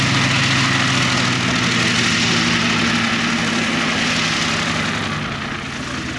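Westland Lysander's nine-cylinder Bristol Mercury radial engine running at low taxiing power, a steady, even note with the propeller turning. It fades somewhat near the end as the aircraft moves past.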